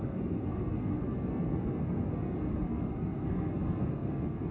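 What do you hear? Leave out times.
Steady cabin noise inside a Boeing 747 taxiing, its engines at low taxi power with a continuous low rumble from the airframe and wheels.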